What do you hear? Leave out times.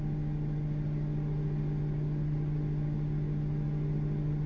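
Steady machinery hum at an airliner's nose gear before pushback, one constant low pitch with its overtone.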